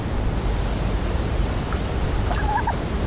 Fieldrecording summer of 2014 at Rottungen in the woods of Oslo.
First the canada goose then the small ducklings with their mother.
Recorded with a Zoom H4n.
Oslo, Norway